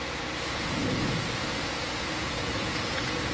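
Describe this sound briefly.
Steady equipment hum and hiss in the ship's ROV control room.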